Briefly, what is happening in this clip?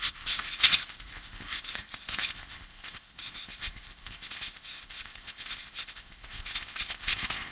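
Mountain bike riding fast down a dirt forest trail covered in dry leaves: tyres rolling over dirt and leaves, with frequent clicks and knocks from the bike over bumps.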